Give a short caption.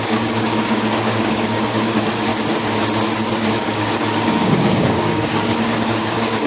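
A long frame of yarn-winding machines in a textile mill running: a loud, steady machine hiss and hum with several constant tones in it, unchanging throughout.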